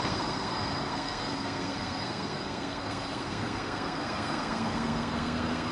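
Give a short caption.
Light-rail tram running round a tight curve, its wheels squealing on the rails in two high, steady tones over the rumble of the passing tram.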